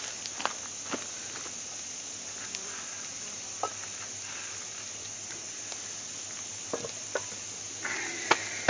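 Wood campfire crackling, with scattered sharp pops over a steady high hiss. In the last second or so come a few louder sharp knocks as the coal-covered cast-iron lid is set back on the Dutch oven.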